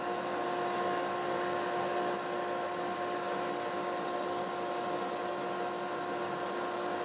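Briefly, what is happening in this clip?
Shopsmith Mark 7 running in under-table mode, spinning a 2-inch drum sander while a template's inside curve is sanded against the drum, with the dust collection drawing through the hood.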